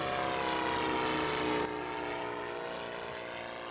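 A propeller-driven aircraft's engine running, its pitch falling slowly. Its level drops a little about two seconds in.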